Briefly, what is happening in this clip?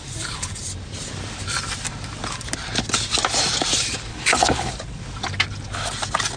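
Unboxing a Google Pixel 3's cardboard retail box: the lid and sleeve sliding off, card scraping and rustling.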